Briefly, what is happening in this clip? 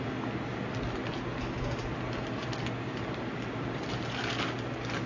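Small metal differential shims clicking lightly as they are sorted by hand.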